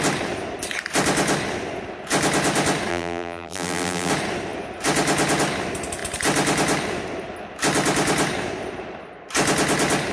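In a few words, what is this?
machine gun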